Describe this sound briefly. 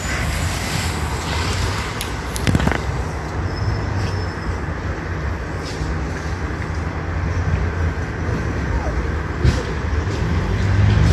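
Steady road traffic noise.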